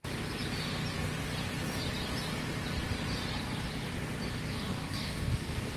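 Outdoor ambience: small birds chirping briefly and high, about once a second, over a steady low rumble.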